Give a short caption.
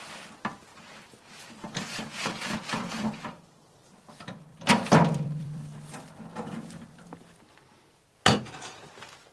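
A pick striking the packed, stony earth of a cabin floor.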